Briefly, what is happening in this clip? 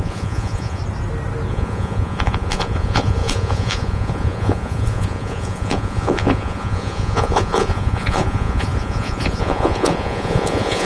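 Scattered plastic clicks and taps as a truck's rear lamp lens is pressed back onto its housing and its screws are driven in with a screwdriver.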